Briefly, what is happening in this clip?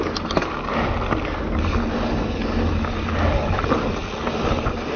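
YT Jeffsy Pro 2017 full-suspension mountain bike descending a dry, hard, gravelly trail: steady tyre rolling and crunching noise with frequent knocks and rattles from the bike over the bumps, plus some wind buffeting on the microphone.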